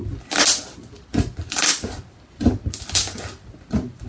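Hands squishing and pressing a white slime made with soap and shaving cream, giving irregular wet squelches and crackles about once a second.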